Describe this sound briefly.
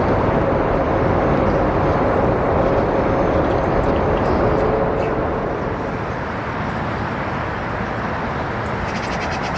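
Jet airliner engine noise, loud and steady.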